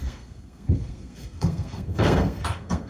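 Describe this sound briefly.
A cat meowing a few short times, mixed with a few knocks.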